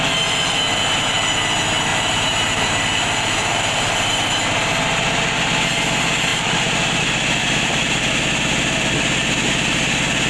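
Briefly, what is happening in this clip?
Bandsaw running steadily and cutting along a length of teak as the piece is fed through, a continuous loud mechanical whir with a high whine over it.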